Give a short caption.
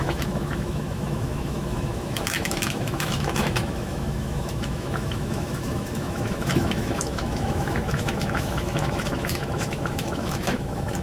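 A pot of tomato sauce with meatballs bubbling at a boil, with occasional sharp knocks and clicks as a wooden spoon stirs dry spaghetti into it.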